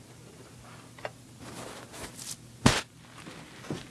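Handling noise from a phone camera being set down: faint rustling and a small click, then one sharp knock a little before three seconds in.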